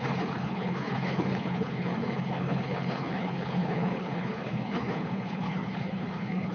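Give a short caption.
Diesel railcar (a JR West KiHa 120) running at steady speed through a single-track tunnel, heard from inside the car. Its engine gives a steady low drone under the rumble of wheels on rail, with a faint high whine and a few scattered wheel clicks.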